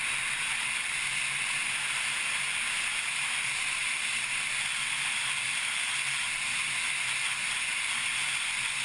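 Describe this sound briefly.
Steady rush of wind and road noise at a hood-mounted camera on a Porsche Carrera S driven at track speed, with the car's engine faint beneath it.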